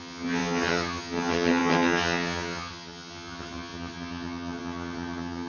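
BMW R850R's boxer twin engine blipped twice, the revs rising and dropping back, then settling to a steady idle.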